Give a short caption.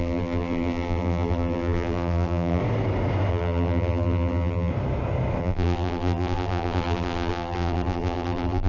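Yamaha WR250F's single-cylinder four-stroke engine running at road speed under heavy wind rush.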